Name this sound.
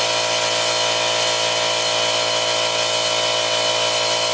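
air compressor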